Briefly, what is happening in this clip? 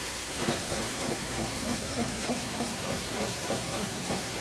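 A big pot of sundae (Korean blood sausages) boiling hard over a burner, with a steady hiss of flame and steam.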